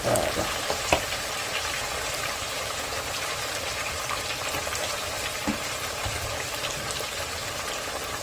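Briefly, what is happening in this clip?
Seasoned capitaine fish pieces sizzling as they fry in hot oil in a non-stick pan, steady throughout, with a couple of sharp clicks as a slotted spatula moves the pieces.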